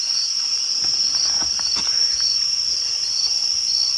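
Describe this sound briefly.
Steady high-pitched chorus of night insects, with a softer short chirp repeating at a regular pace beneath it.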